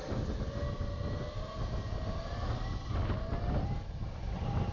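Electric dirt bike motor whining while riding, over heavy wind rumble on the microphone. The whine climbs slowly in pitch, dips about two and a half seconds in, then climbs again as the bike speeds up.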